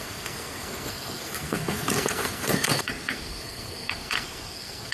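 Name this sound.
scraping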